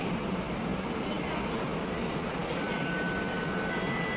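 Streetcar running in the underground station loop: a steady rumble, with a brief faint high squeal about three seconds in.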